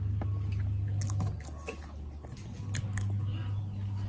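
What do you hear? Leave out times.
A person chewing food close to the microphone, with short wet clicks and crunches. Under it runs a steady low hum.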